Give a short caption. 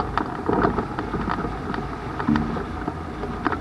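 Rushing airflow over a camera mounted on an Icaro 2000 RX2 hang glider in flight: a steady wind noise with frequent small clicks and rattles throughout.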